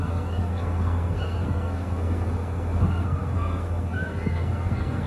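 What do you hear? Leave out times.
Gulls calling in quick runs of short, repeated cries over a steady low hum.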